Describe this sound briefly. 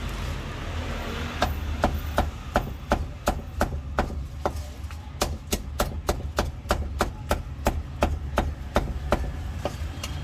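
Cleaver chopping crispy roast pork on a thick round wooden chopping board.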